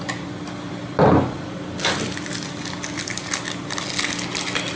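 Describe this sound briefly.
Small hardware being handled during assembly: a few sharp clicks and knocks of a screwdriver, bolts and brass spacers against the robot's circuit-board chassis.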